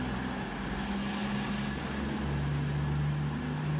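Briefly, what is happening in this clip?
A CrossCountry Voyager diesel multiple unit running slowly into the platform, its underfloor diesel engines humming steadily with the engine note shifting a few times, getting slightly louder as it approaches.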